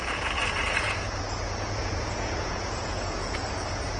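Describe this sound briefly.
Outdoor background.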